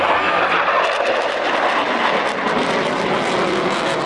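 Jet noise of an F-16 fighter in a display flight overhead: a steady rush with a crackling edge.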